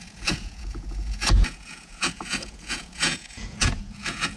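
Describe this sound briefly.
Utility-knife razor blade scraping and scoring through hard plastic dash backing, stroke after stroke, in an irregular run of sharp scratches and clicks.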